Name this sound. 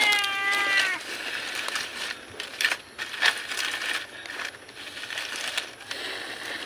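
cat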